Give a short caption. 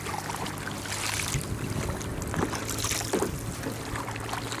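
Kayak paddling: a double-bladed paddle dipping into lake water and splashing.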